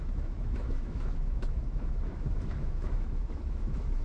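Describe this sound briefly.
Pickup truck fording a creek: water rushing and splashing against the truck over a steady low engine rumble, with scattered knocks.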